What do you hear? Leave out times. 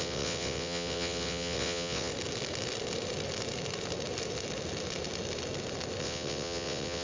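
Stick (SMAW) welding arc from an E6013 electrode at about 120 amps, crackling steadily as a bead is run down a butt joint.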